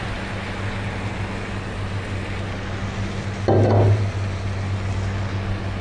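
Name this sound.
frying pan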